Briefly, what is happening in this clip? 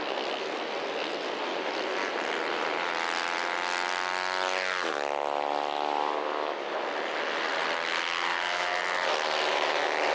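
Several 150 cc racing kart engines running at once, their pitches overlapping and repeatedly rising and falling as the karts accelerate out of corners and pass by.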